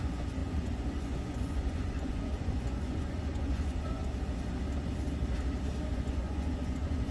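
Steady road and engine noise of a moving vehicle heard from inside its cabin, a low rumble driving on a snow- and slush-covered highway, with occasional faint clicks.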